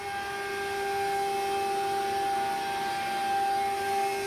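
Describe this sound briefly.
CNC router spindle running with a steady high whine while its bit routes grooves into a door panel, over a hiss of cutting noise.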